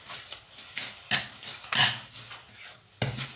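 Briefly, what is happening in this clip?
Hands pressing and slapping a crumbly dough into a ball on a wooden worktop: irregular soft thumps and taps.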